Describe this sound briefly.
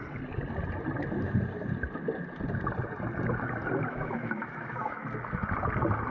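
Scuba diver breathing underwater through a regulator, heard from close by.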